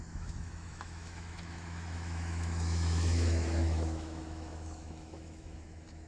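A road vehicle passing close by: a low engine hum with tyre noise that swells to its loudest about three seconds in, then fades.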